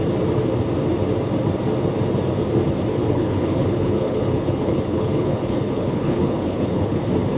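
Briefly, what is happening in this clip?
Hotpoint Ultima S-Line tumble dryer running steadily, its motor, fan and turning drum giving a constant hum.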